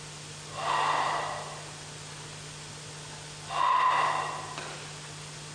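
Two breathy air-sound blows on a flute, mostly wind noise with only a faint pitch, each about a second long; the second, about three and a half seconds in, is louder. A steady low electrical hum runs underneath.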